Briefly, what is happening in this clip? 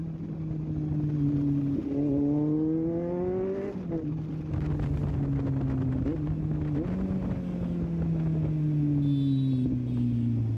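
Kawasaki inline-four sport motorcycle engine heard from the saddle, revved up and let back down again and again.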